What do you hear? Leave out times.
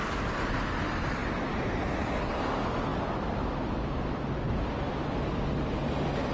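Road traffic on a busy street: a continuous rumble of cars going by, swelling as nearer vehicles pass.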